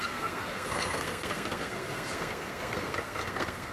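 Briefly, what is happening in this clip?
15-inch gauge miniature steam train, a small tank locomotive and its open coaches, rolling past and away, the sound fading steadily.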